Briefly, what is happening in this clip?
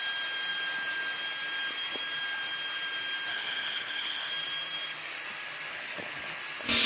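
Handheld electric rotary tool running at high speed with a steady whine, its bit grinding and carving wood.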